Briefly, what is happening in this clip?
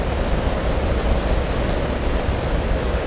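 Steady wind rushing and buffeting over a bike-mounted camera's microphone during a fast downhill ride, with a deep rumble underneath.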